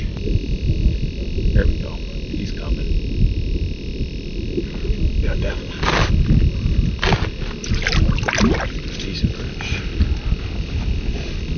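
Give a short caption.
Wind buffeting the microphone, a steady low rumble.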